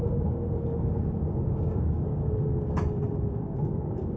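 Volvo B9TL double-decker bus on the move, heard from the upper deck: a steady engine and road rumble with a faint whine that slowly drops in pitch, and one short rattle about two and a half seconds in.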